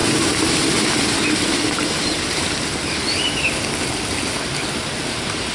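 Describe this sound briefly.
Hydrochloric acid poured in a stream from a plastic pitcher into a plastic bucket of bubbling ore slurry, with a hissing fizz.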